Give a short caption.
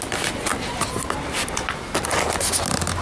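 Fingers handling a cardboard box at its front tab: scattered light clicks and scrapes of cardboard.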